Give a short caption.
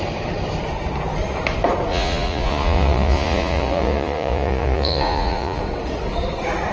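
Room sound of a large, echoing church interior, with a faint murmur of distant voices.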